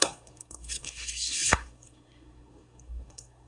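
Oracle cards being handled: a sharp tap, then a rising papery swish of a card sliding off the deck that ends in a snap a little under one and a half seconds in.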